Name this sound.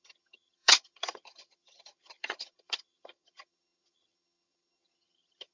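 nail gun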